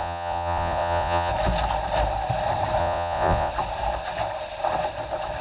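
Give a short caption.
Steady rush of water past a Cherub skiff's hull sailing fast through chop.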